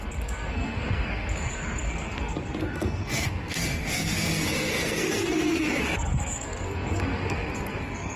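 Cordless drill-driver running on a solar panel clamp fastener, its pitch falling as it slows under load while the fastener tightens, about three and a half to five and a half seconds in. The sound cuts off suddenly near the end.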